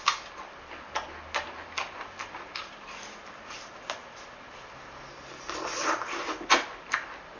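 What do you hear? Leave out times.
A person chewing crisp apple close to the microphone: irregular crunching clicks throughout.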